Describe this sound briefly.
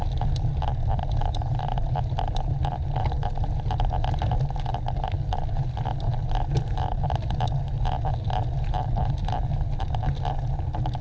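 Steady wind rumble on the microphone of a camera carried along a race course, with many small clicks and rattles throughout.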